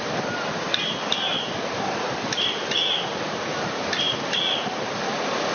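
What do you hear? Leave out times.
River water rushing steadily over a low weir.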